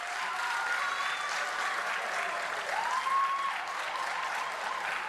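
Studio audience applauding steadily, with a few voices calling out over the clapping; one call rises and holds about three seconds in.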